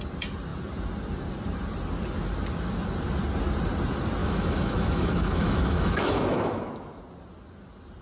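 A single Glock pistol shot about five and a half seconds in, echoing briefly in the indoor range, over a steady low rumble. A light click sounds near the start as the pistol is handled.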